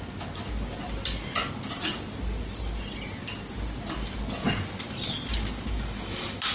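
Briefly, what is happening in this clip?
Light metal clicks and clinks of kitchen tongs and the smoker's metal fittings.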